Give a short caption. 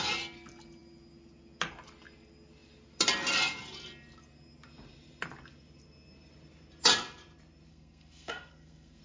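A metal ladle clinking against a pot and a glass jar as hot syrup is ladled into a jar.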